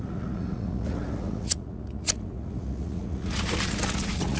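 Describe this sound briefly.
Steady low hum of a car engine idling, heard inside the car's cabin.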